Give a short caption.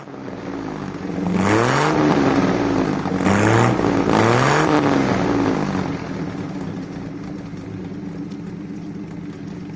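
Bentley 4¼ Litre six-cylinder engine idling and being blipped on the throttle.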